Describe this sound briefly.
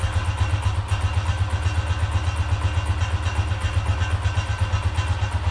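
Honda CGL 125's single-cylinder four-stroke engine idling steadily, with an even, fast exhaust beat.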